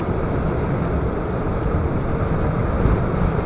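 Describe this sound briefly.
Strong wind on the microphone, with cars driving slowly through a flooded street, tyres swishing through the water. The sound changes abruptly a few times.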